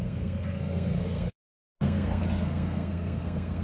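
A steady low mechanical hum, with a few short high chirps over it. The sound cuts out completely for about half a second near the middle.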